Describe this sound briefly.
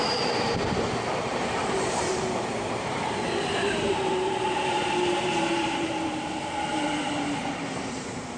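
Two electric commuter trains, a Tokyu 5050 series and a Tokyo Metro 10000 series, running past close on both sides.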